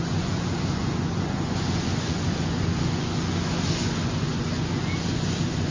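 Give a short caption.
Steady rushing wind noise on a phone's microphone, with a low steady hum underneath.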